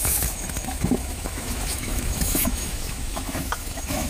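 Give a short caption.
Cattle feeding from a bowl and a plastic bucket: irregular munching and knocking of the muzzle against the container.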